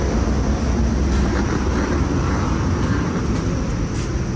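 Steady low rumbling background noise, heaviest in the bass, with no distinct events.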